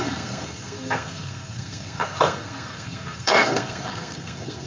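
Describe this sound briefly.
Metal slotted skimmer clinking and knocking against a metal wok, about a dozen irregular strikes with a brief ring, as half-fried diced potatoes are scooped out of the oil to drain. Under it, hot frying oil sizzles steadily and low.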